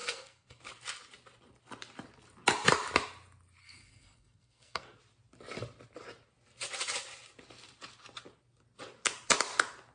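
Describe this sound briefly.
Small plastic containers of sequins and glitter being shaken and tapped out over a glass tray, the loose pieces rattling inside and spilling out, with sharp plastic clicks and snaps from handling the containers.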